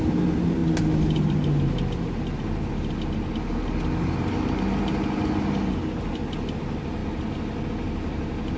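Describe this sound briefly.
Retrofitted Cummins ISCe Euro 3 diesel engine of a Dennis Trident 2 double-decker bus, heard from inside the lower deck while the bus is under way. Its note falls, rises and falls again as the bus slows and accelerates, and it is loudest.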